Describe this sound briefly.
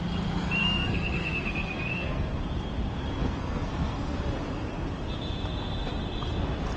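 Steady city street traffic noise: vehicle engines running, with brief high-pitched tones sounding now and then over the rumble.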